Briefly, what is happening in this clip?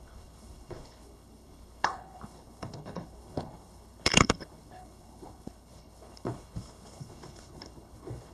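Scattered metal clicks and knocks as a moped's spoked rear wheel is worked onto its hub and brake drum.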